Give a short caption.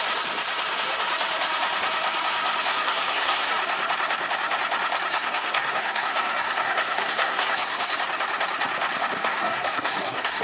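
65-horsepower Case steam traction engine running steadily under belt load, driving a sawmill: a rapid, even exhaust beat with steady steam hiss.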